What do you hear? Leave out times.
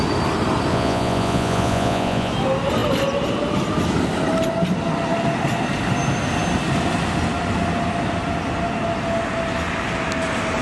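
MBTA Green Line light-rail train (Kinki Sharyo Type 7 LRV) running past on street track, a steady rumble of wheels on rail.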